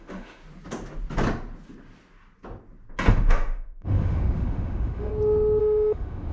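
Clunks and knocks of a door being handled and shut, loudest about three seconds in. Then a steady background rumble starts suddenly, and a single steady beep sounds for about a second.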